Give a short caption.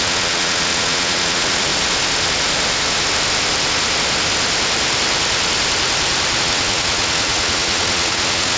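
A pure 8855 Hz sine-wave test tone, a single high-pitched steady whine at a constant level, used for speaker testing and so-called speaker cleaning.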